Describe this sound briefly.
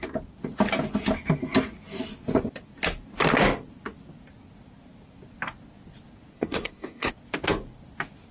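Plastic parts of a portable Sony TV clicking and knocking as it is put back together.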